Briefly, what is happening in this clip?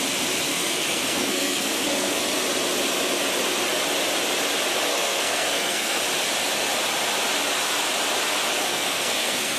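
High-pressure water jet from a pressure washer's T-bar spray wand blasting grime out of a metal channel drain.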